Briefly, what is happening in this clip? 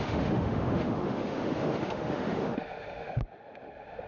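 Heavy surf breaking, with wind buffeting the microphone.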